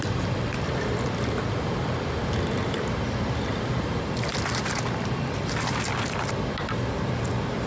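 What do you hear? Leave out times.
Plastic screw cap of a drinkable-oatmeal bottle twisted.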